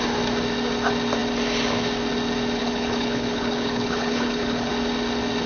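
Steady electrical hum, with a few faint scratches of a fine fountain-pen nib moving across paper as a word is written.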